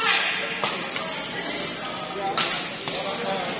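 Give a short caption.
Badminton doubles rally.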